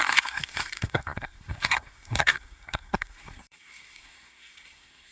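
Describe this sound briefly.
Shallow sea water splashing and sloshing against a chest-mounted GoPro on a wading dog, with many irregular knocks against the camera housing.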